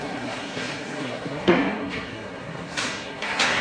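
Loose sheets of paper being handled and shuffled on a table: a sharp knock about 1.5 seconds in, then two more crisp rustles near the end.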